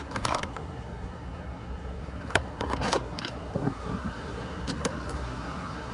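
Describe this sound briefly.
Handling noise inside a car's cabin: scattered clicks, taps and light rattles over a steady low rumble.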